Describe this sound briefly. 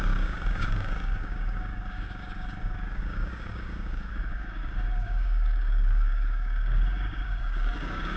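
A pit bike's small single-cylinder engine running as it is ridden, rising in pitch as it accelerates several times. Heavy wind rumble buffets the helmet-mounted microphone.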